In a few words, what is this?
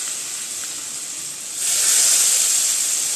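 frying oil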